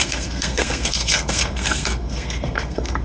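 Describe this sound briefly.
Paper banknotes handled by hand: faint, quick, crisp rustles and flicks of the bills, scattered throughout.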